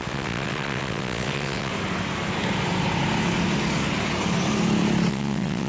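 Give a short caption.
Motorcycle engine running under way in slow city traffic, with the noise of surrounding cars and road.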